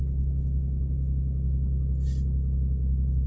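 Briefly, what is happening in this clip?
Car or light truck driving slowly on a gravel road, heard from inside the cab: a steady low engine and road drone.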